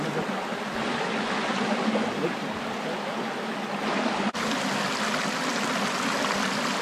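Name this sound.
creek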